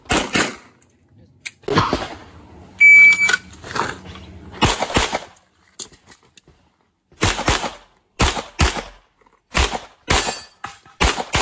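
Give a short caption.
Handgun shots fired in fast strings, many as quick pairs, during an IPSC stage.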